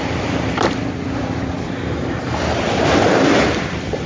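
Small waves washing onto the shore in a steady wash, with one surge that swells and fades about two and a half seconds in. A single sharp knock comes about half a second in.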